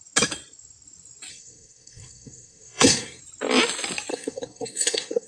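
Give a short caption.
Pole-mounted harvesting chisel jabbed into the base of an oil palm frond: a light click.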